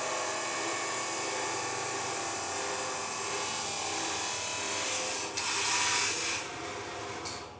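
A loud, steady machine motor whining with a dense hum of tones, falling away over the last two seconds.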